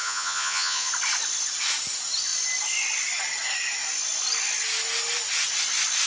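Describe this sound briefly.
Natural forest ambience: a steady high insect drone with recurring pulsing trills and scattered short bird chirps.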